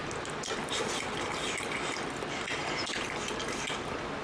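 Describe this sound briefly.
Close-up eating sounds of a spicy stew: chewing and mouth clicks with a spoon tapping against the metal pot.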